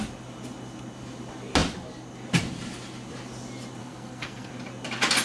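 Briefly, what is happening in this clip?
Rummaging in a kitchen drawer: irregular clinks and clacks of utensils knocking together and against the drawer, scattered sharp knocks over a steady low hum.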